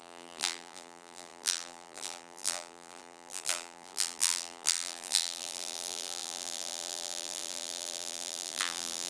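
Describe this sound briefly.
Cine film projector starting up.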